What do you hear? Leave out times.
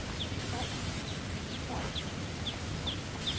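Small bird chirping rapidly.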